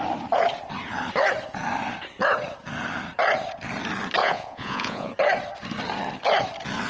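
Bulldog barking in short, even calls about once a second.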